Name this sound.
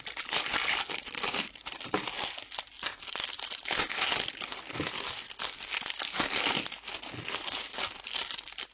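card pack wrapper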